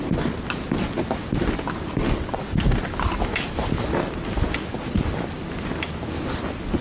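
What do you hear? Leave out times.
Footsteps walking on a dirt forest trail.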